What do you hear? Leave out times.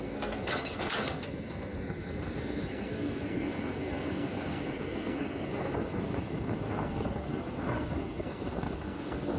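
Caterpillar hydraulic excavator's diesel engine running steadily under load while it digs, with the steel bucket scraping and knocking through dry, sandy soil.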